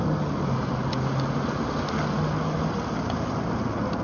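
Steady low engine rumble with a droning hum that fades out about three seconds in, then a brief dropout near the end.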